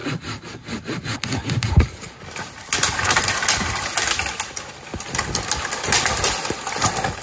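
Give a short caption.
Boots crunching through deep snow, with twigs and branches rustling and snapping as someone pushes through brush.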